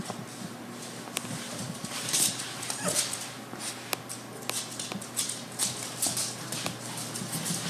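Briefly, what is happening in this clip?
Bull terrier puppy's claws clicking and pattering on a hard floor as it moves around, in irregular light taps.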